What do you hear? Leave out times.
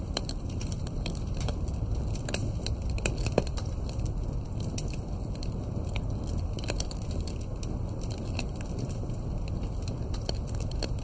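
Wood fire crackling: frequent sharp pops and snaps over a steady low rumble.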